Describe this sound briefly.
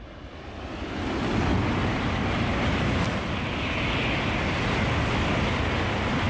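Shinkansen bullet train running through the station at high speed without stopping.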